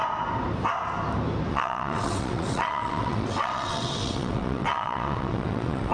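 A dog barking over and over, evenly spaced at about one bark a second, over a steady low hum.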